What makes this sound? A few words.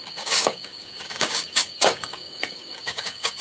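knife chopping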